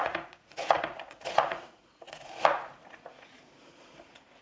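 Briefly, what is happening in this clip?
Chef's knife cross-cutting a red onion on a wooden cutting board.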